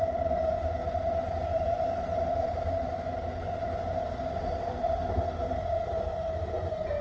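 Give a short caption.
Millennium Line SkyTrain metro train running, heard from on board.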